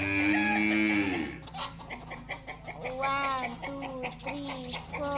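Farmyard animal calls: one long, low call lasting about a second and a half near the start, then a string of short calls that rise and fall in pitch.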